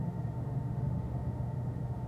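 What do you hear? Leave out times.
A steady low mechanical hum with a faint thin whine above it, unchanging throughout.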